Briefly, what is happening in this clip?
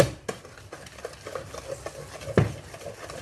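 Wire balloon whisk beating egg-rich brownie batter in a stainless steel pot.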